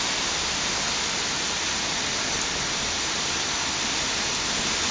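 Steady rushing noise of wind and churning water alongside a moving harbour ferry.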